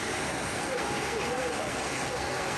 Soundscapes > Urban
Bus Station on Busy Tuesday
Recorded September 2, 2025.
talking, college, bus-stop